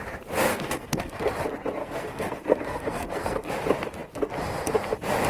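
Irregular rustling and scraping with scattered short clicks, with no engine running.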